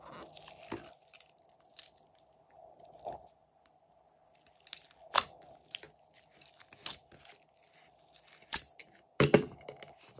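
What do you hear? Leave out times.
Hands pressing, poking and squeezing glossy slime, making irregular sharp clicks and pops with soft squishing in between.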